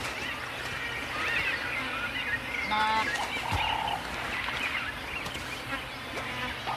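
Wild bush ambience with birds calling: a short, even whistled note repeats about every four seconds over faint chirps. A single short animal call comes about two and a half seconds in.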